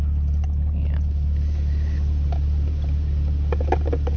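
Steady low engine rumble heard from inside a van's cabin, with a few small clicks and one sharp tap near the end.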